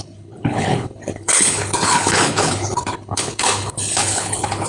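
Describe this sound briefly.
Metal spoon scraping and knocking against a stainless steel bowl while stirring a thick, crumbly mix of flour and jaggery syrup, in irregular strokes.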